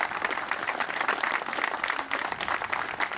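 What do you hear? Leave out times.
A crowd applauding steadily, many hands clapping at once, right after the couple's kiss.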